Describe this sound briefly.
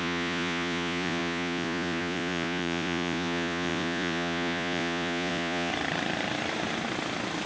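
Heavy surf breaking and rushing steadily.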